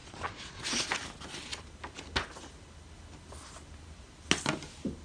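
A model kit's glossy paper instruction manual being handled and flipped, giving soft rustles and page swishes, with a few sharp taps near the end as it is set down in the cardboard box.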